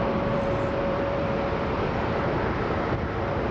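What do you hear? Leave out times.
Boeing 747-400's four jet engines at takeoff thrust as the airliner lifts off and climbs.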